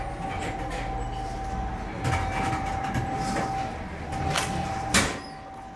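Rice cake popping machine running with a steady high hum, then one sharp loud pop about four and a half seconds in as it puffs a disc of rice into a cake and drops it out. A few light knocks come earlier.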